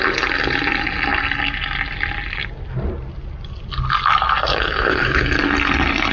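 Milky South Indian filter coffee poured from a height in a thin stream into a stainless steel tumbler, splashing and frothing. The pour stops about two and a half seconds in, and a second pour into another steel tumbler starts about a second later.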